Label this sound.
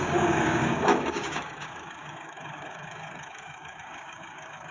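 tractor engine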